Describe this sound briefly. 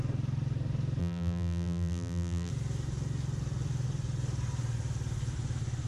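Motorcycle engine of a tricycle (motorcycle with passenger sidecar) running steadily while under way, heard from the sidecar, with road noise.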